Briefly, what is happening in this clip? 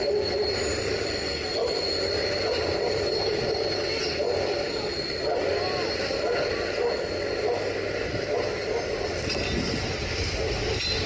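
A long freight train of open wagons rolling past, wheels clattering on the rails.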